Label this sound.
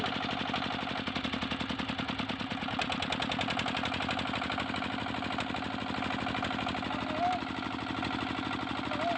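boat engine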